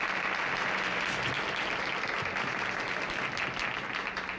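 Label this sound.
crowd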